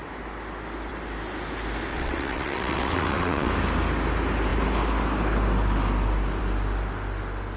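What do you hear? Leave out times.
A motor vehicle passing by.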